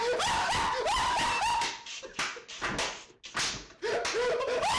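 A man laughing hard in loud, high-pitched whoops. Several sharp smacks come in the middle, and the laughing starts again about four seconds in.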